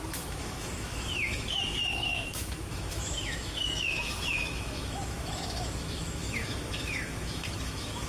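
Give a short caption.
Outdoor ambience.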